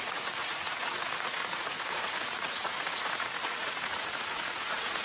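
Steady rain falling on the river surface, an even patter of drops that runs without a break.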